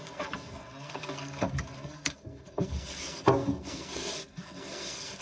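A hand rubbing and pressing a sheet of self-adhesive EVA foam decking onto a metal boat floor, with a few knocks, the loudest about three seconds in. In the second half comes a steady rustle as the backing paper is peeled back.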